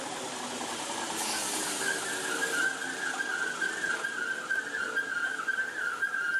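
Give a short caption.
London Overground electric multiple unit running close past along the platform.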